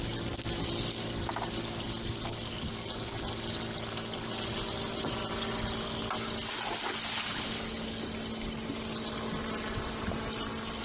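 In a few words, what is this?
cast net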